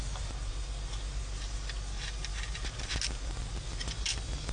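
Light, scattered clicks and taps of a metal mounting bracket and its wiring being handled, over a steady low rumble.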